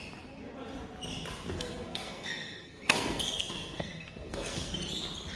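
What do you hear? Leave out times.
Badminton rally: rackets striking the shuttlecock in irregular sharp cracks, with footsteps on a wooden court floor and voices carrying through a large hall.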